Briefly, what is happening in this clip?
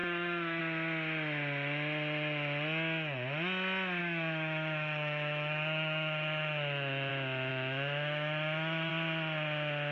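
Two-stroke chainsaw under load, cutting into the trunk of a standing maple. The engine note sags and picks up again as the bar is worked in the wood.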